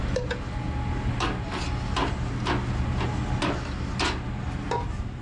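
Metal kitchen tongs clicking against each other and the steel tray as grilled pita pieces are picked up, about ten sharp clicks at an uneven pace, over a steady low hum.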